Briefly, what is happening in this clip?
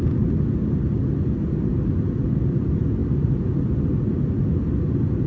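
Airbus A321-231 in flight, heard inside the cabin: a steady deep rumble of its IAE V2500 turbofan engines and the rushing air, with almost nothing in the higher range.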